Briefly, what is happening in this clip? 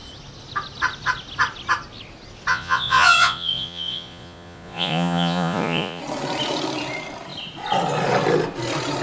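A rooster calling in short, repeated high notes.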